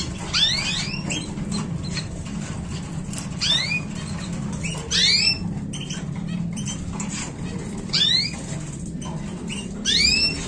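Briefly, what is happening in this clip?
Canaries calling.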